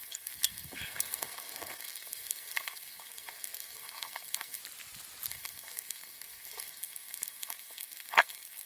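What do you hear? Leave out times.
Thick-cut bacon and king oyster mushrooms sizzling in a frying pan over a wood fire: a steady hiss with scattered sharp pops.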